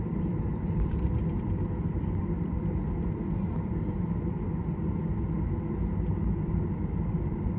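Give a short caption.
Steady low rumble inside the cabin of a Boeing 737-800 taxiing, its CFM56-7B engines at idle, with a faint steady hum over it.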